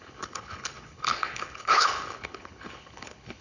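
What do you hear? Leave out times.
Zippered silicone pencil cases being handled: three short rasping zipper pulls, with small clicks and rustling between as the cases are squeezed and sprinkles shaken out.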